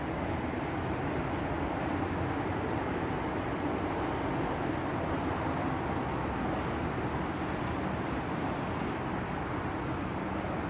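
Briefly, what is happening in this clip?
Steady drone of distant traffic and engines, with low hums that drift slightly in pitch.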